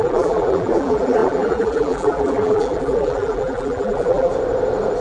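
Elevated metro train running, heard from inside the carriage: steady noise with a constant hum, swelling slightly louder at the start.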